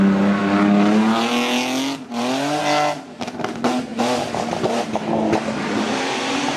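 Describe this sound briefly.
Competition car engines at hard throttle on a hillclimb, revving up and dropping back again and again through gear changes and braking for the bends. Several cars pass in turn, the last with a deeper engine note.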